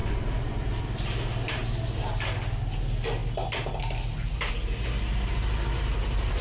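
A few light plastic clicks and taps as a plastic LED bulb and a small glue tube are handled, over a steady low background hum.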